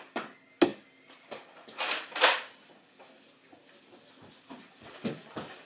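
A toy Nerf dart blaster being handled and fired: sharp plastic clicks and knocks, with a short, loud rushing burst about one and a half seconds in.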